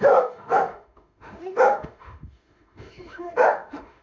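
Golden retriever barking four times: two quick barks at the start, another about a second later, and a last one near the end.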